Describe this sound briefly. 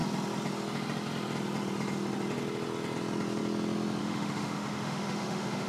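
Yamaha YL2C 100 Trailmaster's single-cylinder two-stroke engine catching on the kick-start and running steadily, with a new magneto-side crankshaft seal fitted to cure an air leak.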